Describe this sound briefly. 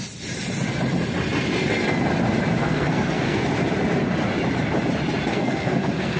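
Long loaded freight train of container flatcars and boxcars rolling past close by: a loud, steady rumble and clatter of steel wheels on the rails.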